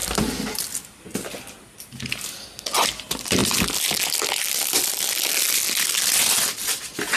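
Trading-card pack wrapper being torn open and crinkled by hand, with a few sharp crackles at first and then dense crinkling, loudest for about three seconds in the middle.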